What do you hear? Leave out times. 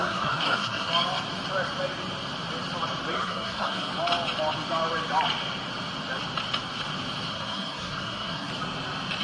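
Steady background hum and hiss, with faint, indistinct voices a few times.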